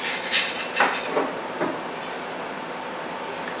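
Metal spatula scraping and clicking against a metal baking sheet as a baked biscuit is pried loose: a handful of short scrapes in the first two seconds, then quiet.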